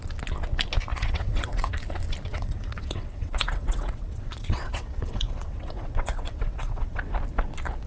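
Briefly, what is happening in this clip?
Close-miked eating by hand: wet chewing, lip smacks and the squish of fingers working soft biryani rice and chicken, as a dense run of short irregular clicks over a steady low hum.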